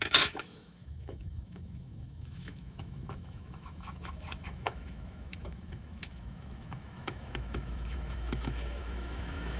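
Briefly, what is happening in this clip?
Small metal tools and phone parts clicking and clattering on a wooden desk.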